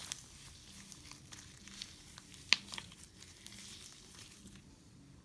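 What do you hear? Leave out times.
Slime with crumbled floral foam mixed in, squeezed and stretched by hand, giving irregular crunchy crackling with a few sharp snaps.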